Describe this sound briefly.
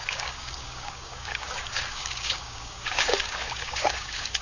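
Shallow muddy water sloshing and splashing in a dozen or so irregular bursts as a person wades in a ditch and works a long bamboo pole through it.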